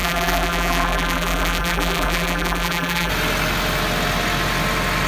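Massey Ferguson 385 tractor's four-cylinder diesel engine running steadily as it pulls a potato digger through the field.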